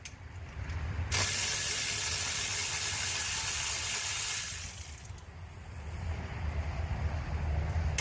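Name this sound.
spray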